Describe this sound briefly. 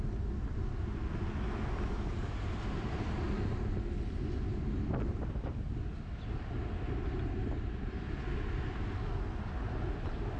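Steady wind buffeting and road rumble on a bike-mounted action camera while riding a fixed-gear bicycle through traffic.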